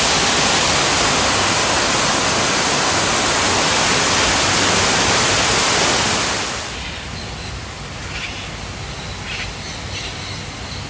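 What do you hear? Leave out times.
Waterfall cascading down a rock face.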